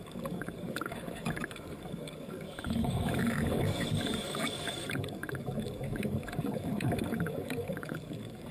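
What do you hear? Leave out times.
Scuba diver breathing through a regulator underwater.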